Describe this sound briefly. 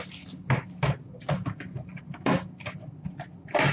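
Hands tearing open a cardboard trading-card box and handling the packaging and its tin: irregular tearing, crinkling and rustling with scattered clicks, in short bursts.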